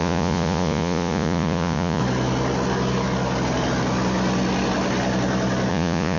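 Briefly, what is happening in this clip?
Sand barge's diesel engine running steadily at close range with a deep, even hum, over the rush of churning water along the hull.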